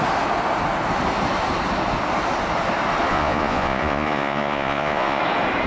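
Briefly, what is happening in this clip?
A Boeing 777's twin jet engines on landing approach, passing low and close.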